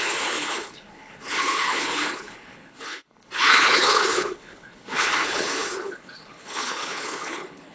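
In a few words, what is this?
milking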